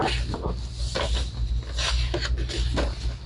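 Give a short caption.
Pages of a photo book being turned by hand: the paper swishes and rustles in short, irregular sweeps, several page turns one after another.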